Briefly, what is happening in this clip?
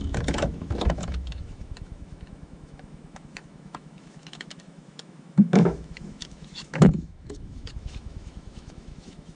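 Jump-starter clamps and leads being handled and clipped onto a car battery.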